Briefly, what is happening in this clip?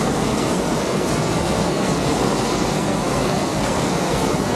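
Waterfall pouring down a narrow rock gorge: a steady, unbroken rush of falling water.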